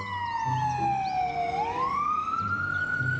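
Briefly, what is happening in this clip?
Ambulance siren on a slow wail.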